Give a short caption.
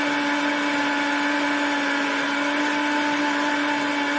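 A countertop blender runs continuously, puréeing tomato, onion and garlic.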